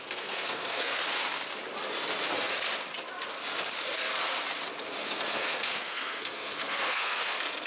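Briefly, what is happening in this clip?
Automatic vertical packing machine with bucket elevator and multihead weigher running: a loud, continuous, irregular clatter and rattle of mechanical parts.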